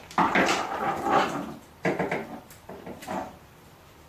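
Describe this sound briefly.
A few short bursts of rustling and scraping as craft materials are handled and moved about on a countertop.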